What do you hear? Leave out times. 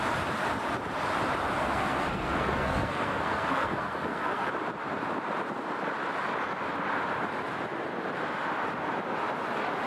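Four turbofan engines of an Airbus A380 running at taxi power as the airliner turns and rolls along the taxiway: a steady jet rumble and hiss.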